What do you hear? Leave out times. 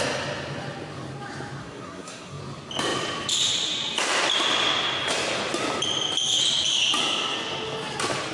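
A badminton rally.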